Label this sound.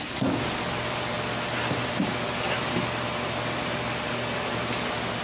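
cardboard box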